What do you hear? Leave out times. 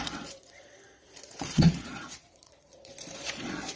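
Thin plastic food-prep gloves crinkling and rustling as hands press and handle a dough roll.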